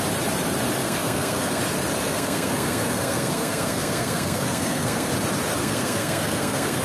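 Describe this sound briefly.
A waterfall in flood, swollen by seasonal rains, pouring over rocks: a loud, steady rush of water.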